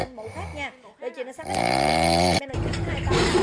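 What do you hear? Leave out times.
French bulldog snoring while lying on its back asleep: two long, drawn-out snores with a pause between them.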